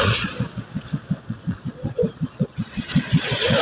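A small engine running slowly, a faint steady putter of about six or seven beats a second. A rush of noise rises near the end.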